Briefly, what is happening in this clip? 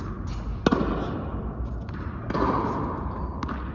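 Tennis ball struck by rackets and bouncing on the court during a rally: four sharp knocks.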